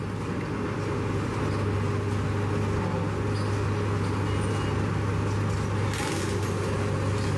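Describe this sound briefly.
Engine of a railway track-laying machine running with a steady low drone, with several brief hisses and a couple of sharp knocks.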